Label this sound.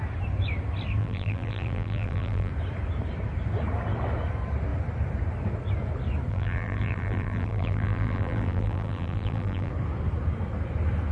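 birds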